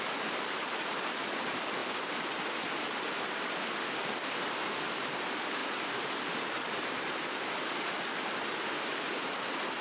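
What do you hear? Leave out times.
Shallow river water flowing over a stony bed: a steady, even rush of running water.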